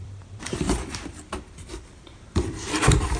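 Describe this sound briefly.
Packaging being handled.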